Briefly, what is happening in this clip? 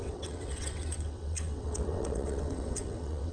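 Lock pick and tension wrench working in a Medeco lock cylinder: scattered light metallic clicks and scrapes.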